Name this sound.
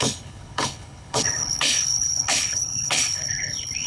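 hatchet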